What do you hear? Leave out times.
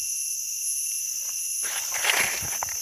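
Insects calling steadily at a high pitch throughout.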